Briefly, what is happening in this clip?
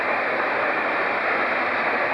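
Locomotive-hauled passenger train running past, its coaches' wheels on the rails making a steady rushing noise that neither rises nor falls.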